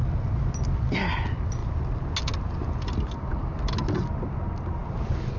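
Wind rumbling on the microphone, with scattered clicks and a few sharper knocks from rod, line and hands as a crappie is swung in and grabbed beside a kayak; the loudest knocks come near four seconds in and just before the end.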